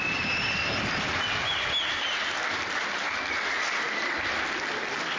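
Audience applauding steadily, with a few high voices calling out over the clapping.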